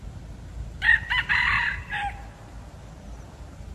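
Red junglefowl rooster crowing once: a short crow starting about a second in and lasting just over a second, ending in a brief clipped final note.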